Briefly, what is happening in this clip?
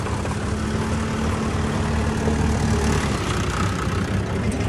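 Diesel tractor engines running, mostly at idle, with a steady low knocking chug.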